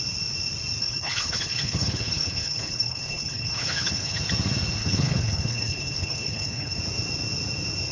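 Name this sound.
insects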